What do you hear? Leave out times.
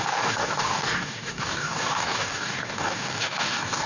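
Wet gritty sand block crumbling in the hands, grains and water trickling and pattering down into a basin of water, with sloshing as the hands work.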